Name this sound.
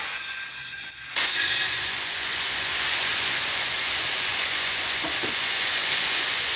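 pouring rice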